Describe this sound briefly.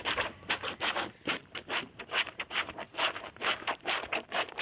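Homemade plunger washer, a plastic bottle on a wooden stick, pumped up and down through soapy water and wet clothes in a plastic bucket.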